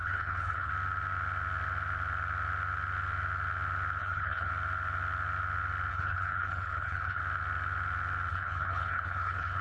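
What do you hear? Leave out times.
Paramotor engine and propeller running steadily in flight, heard close from the pilot's head-mounted camera: a high steady whine over a low drone, holding one pitch with no change in throttle.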